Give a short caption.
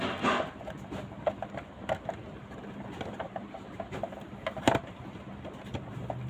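Plastic case of a portable radio being handled and turned over on a rubber bench mat: irregular clicks, taps and knocks.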